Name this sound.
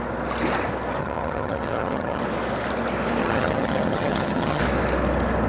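river water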